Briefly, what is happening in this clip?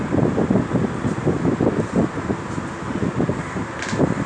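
A steady rushing noise with an uneven low rumble, and a few faint clicks.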